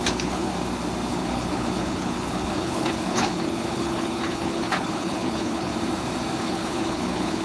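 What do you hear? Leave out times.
Diesel engines of several JCB 3DX backhoe loaders running steadily under load while their backhoes dig, with a few short sharp knocks scattered through.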